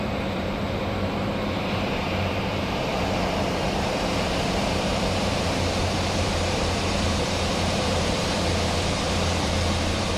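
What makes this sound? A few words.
airplane engine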